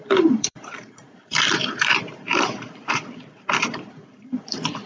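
Close-up chewing of crunchy rolled tortilla chips (Takis): about a dozen short, uneven crunches as the mouthful is bitten and ground.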